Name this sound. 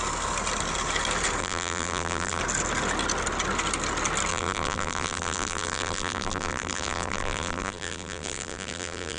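model locomotive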